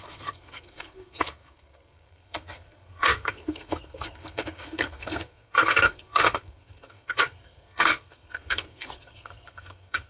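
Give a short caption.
Hard plastic cordless-drill battery case and cylindrical 18650 lithium-ion cells being handled: irregular clicks, knocks and short rattles as the cells are fitted into the case.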